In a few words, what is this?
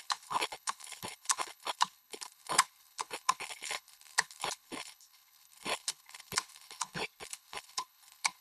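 wooden stick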